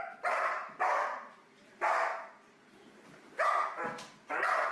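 A large shepherd-type dog barking loudly: about six sharp, single barks with uneven pauses between them.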